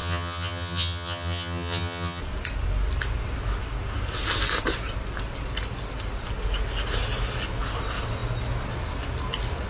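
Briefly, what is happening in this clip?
Close-miked eating of cooked sea-snail meat.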